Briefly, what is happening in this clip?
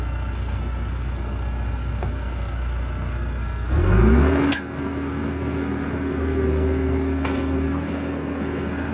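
A John Deere 410G backhoe loader's diesel engine running under load.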